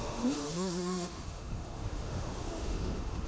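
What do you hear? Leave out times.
2003 Yamaha YZ125 single-cylinder two-stroke engine under way.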